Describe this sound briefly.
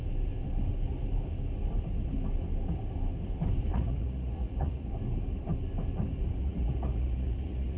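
Passenger train running along the track, heard from inside the carriage.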